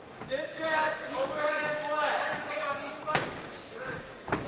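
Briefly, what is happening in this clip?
Shouting from cornermen and spectators in a large hall, in several bursts, with a few sharp thuds of strikes landing.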